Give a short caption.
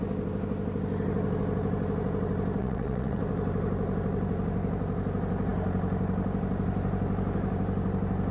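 Ford Major tractor's four-cylinder diesel engine running steadily as the tractor creeps downhill in a low gear.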